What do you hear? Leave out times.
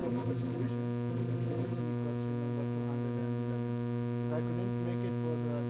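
Steady electrical mains hum in the recording: a low, unchanging drone with a stack of higher overtones, and a faint voice barely showing through beneath it.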